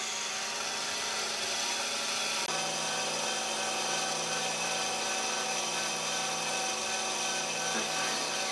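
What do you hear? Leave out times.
Bandsaw running and cutting through a thick slice of dry tree stump: a steady machine whine made of several held tones over the noise of the blade in the wood, shifting slightly a few times.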